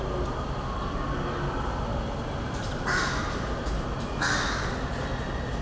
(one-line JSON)
{"title": "from/behind window, Mladinska, Maribor, Slovenia - crows", "date": "2014-08-05 10:57:00", "latitude": "46.56", "longitude": "15.65", "altitude": "285", "timezone": "Europe/Ljubljana"}